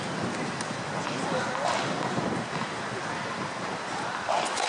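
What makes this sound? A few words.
tennis ball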